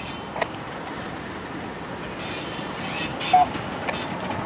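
Freight cars rolling slowly on jointed rail, a steady rumble with a few sharp knocks from the wheels and a brief wheel squeal about three and a half seconds in.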